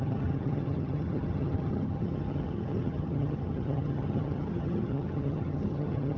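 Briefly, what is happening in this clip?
Steady cabin drone of an airplane in flight heard from beside a window.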